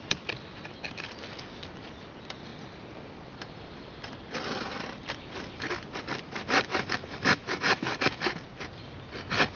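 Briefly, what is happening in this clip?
Hand-held bushcraft frame saw with a metal-tube frame cutting through a branch. It starts with slower strokes.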